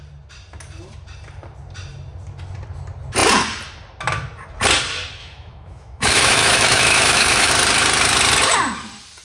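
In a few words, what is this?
impact wrench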